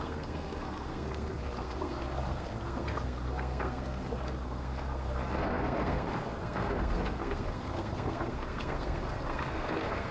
Vilkija, Lithuania, at a ferry